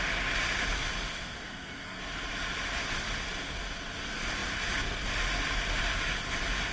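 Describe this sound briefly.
Snowmobile engine and track running steadily at trail speed, mixed with heavy wind noise on the microphone.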